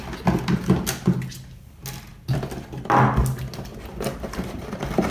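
Handling noise from a plastic RC transmitter being worked free of its cardboard box insert: scattered clicks, taps and rustles, with one sharper snap about two and a half seconds in.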